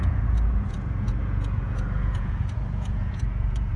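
Honda Civic's engine and road noise heard from inside the cabin as a steady low rumble, with the turn-signal relay ticking evenly about three times a second.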